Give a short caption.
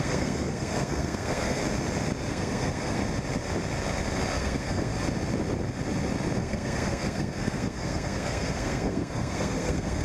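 Engine of an Air Création Pixel weight-shift microlight trike running steadily in cruise, driving its rear pusher propeller, under heavy wind rush on the microphone.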